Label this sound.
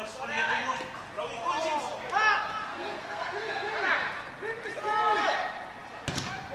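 football players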